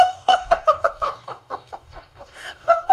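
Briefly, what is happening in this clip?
High-pitched laughter.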